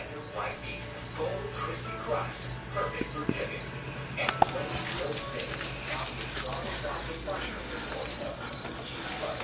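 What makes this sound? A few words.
cricket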